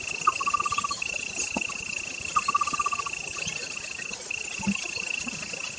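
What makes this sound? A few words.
insects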